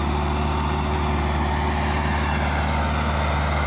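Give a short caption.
Massey Ferguson 385 tractor's four-cylinder diesel engine running steadily under load as it pulls an overloaded trolley of soil over rough ground. It grows louder as it draws near and passes, with a steady high whine over the engine note.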